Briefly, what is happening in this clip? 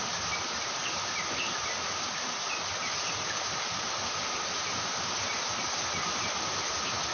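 Steady rain falling, a dense even hiss with scattered small drop ticks and a thin steady high tone running under it.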